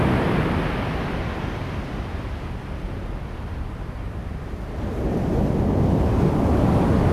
太麻里海岸, 太麻里鄉台東縣 Taiwan - Sound of the waves
Sound of the waves, Beach
Zoom H2n MS+XY
Taitung County, Taiwan, 5 April 2018, ~16:00